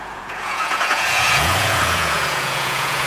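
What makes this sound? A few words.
car engine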